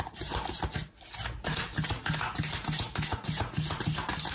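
A deck of tarot cards shuffled by hand: quick soft slaps and clicks of cards striking one another, with a brief pause about a second in.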